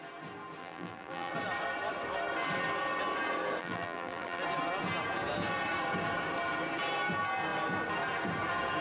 Soundscapes > Urban
San Isidro Catholic procession - Procesión de San Isidro
Ambiente de la procesión de San Isidro en Madrid el día 15 de mayo de 2025. Campanas de una iglesia, procesión en la que suenan varias bandas de tambores y metales correspondientes a los distintos pasos que componen la procesión. Personas que hablan y comentan, en su mayor parte ininteligibles. Ambiente festivo. Atmosphere of the San Isidro procession in Madrid on May 15, 2025. Church bells ringing, a procession featuring several bands of drums and brass instruments accompanying the different religious floats. People talking and commenting, mostly unintelligible. Festive ambiance.